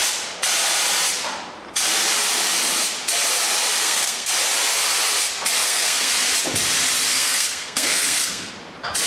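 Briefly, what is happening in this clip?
Compressed-air spray gun spraying two-pack epoxy primer in repeated passes.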